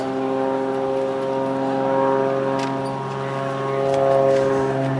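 Engine and propeller of a small aerobatic plane flying overhead: a steady buzzing tone that swells and eases a couple of times.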